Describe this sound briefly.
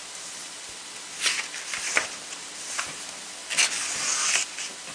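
Glossy pages of an album photobook being turned by hand.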